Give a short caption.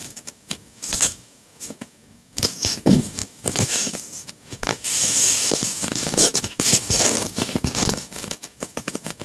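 Domestic cat purring in slow swells with each breath.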